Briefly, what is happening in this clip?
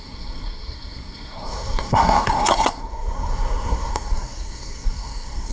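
Shotgun shots at flying doves.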